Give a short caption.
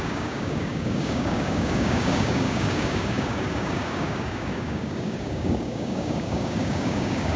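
Surf breaking on a sandy beach and washing up the shore, swelling and easing with each wave.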